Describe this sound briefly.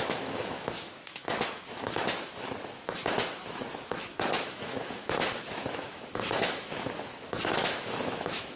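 Klasek 'Fireworks Show 268' compact firework cake firing shot after shot.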